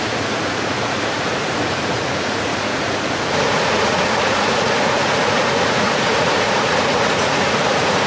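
Mountain river rushing over boulders: a steady rush of water that grows a little louder about three and a half seconds in.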